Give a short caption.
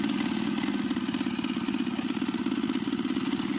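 Walk-behind tractor's small engine running steadily with a fast, even chug.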